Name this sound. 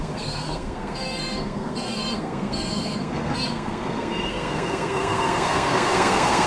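tram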